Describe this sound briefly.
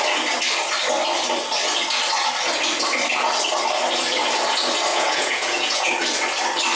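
Water running steadily, a continuous splashing hiss echoing in a small tiled bathroom.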